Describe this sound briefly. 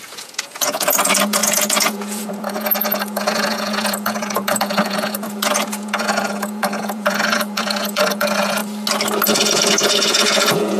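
Hand ink brayer rolling over a carved wood relief.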